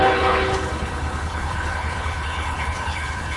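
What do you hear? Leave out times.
Air horn of a CSX GE ES40DC diesel locomotive blowing for a grade crossing as the train approaches.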